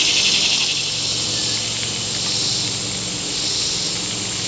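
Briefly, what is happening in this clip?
Insects calling in the woods.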